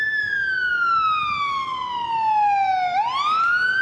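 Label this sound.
siren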